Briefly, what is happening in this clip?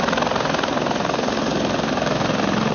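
Los Angeles County Fire Department turbine helicopter coming in to land.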